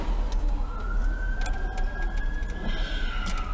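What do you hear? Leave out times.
Police car siren wailing in a slow rise and fall of pitch, over a steady low hum.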